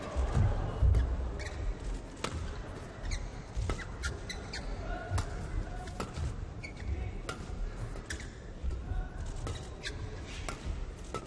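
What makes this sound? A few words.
badminton racket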